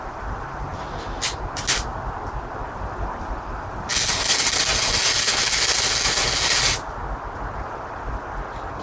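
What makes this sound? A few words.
spray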